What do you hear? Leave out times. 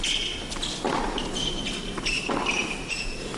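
Tennis rally on an indoor hard court.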